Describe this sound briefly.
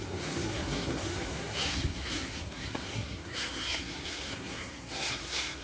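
A large flock of parakeets calling, many harsh, short squawks and screeches overlapping and repeating.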